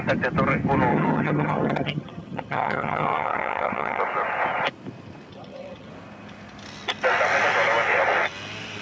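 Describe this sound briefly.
Air traffic control radio chatter, narrow and tinny like a receiver, in three transmissions.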